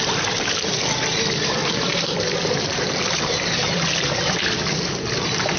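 Thin stream of water trickling from an outdoor tap into a basin, with small splashes as a puppy drinks and pushes its face into the water.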